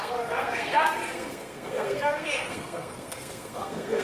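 Men's voices calling out in short shouts, several times over the fight, the way corners and spectators yell during a kickboxing bout.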